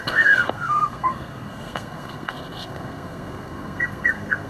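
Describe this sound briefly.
Tibetan Terrier puppies, nearly four weeks old, whimpering.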